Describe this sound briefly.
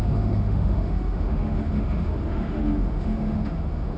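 Inside a 2005 Mercedes-Benz OH1728 bus under way, with a steady engine and road rumble. The rumble eases off for a while.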